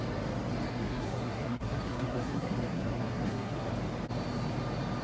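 Steady low rumble and hum of a large indoor space's ventilation, with a faint wash of room noise, broken by two very brief dropouts about two and four seconds in.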